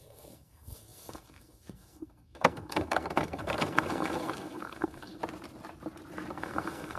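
Fresh green bean pods poured from a bucket into a plastic crate: a dense rustling clatter that starts suddenly about two seconds in and runs for about five seconds.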